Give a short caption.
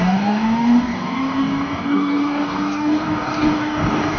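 Fire engine siren responding.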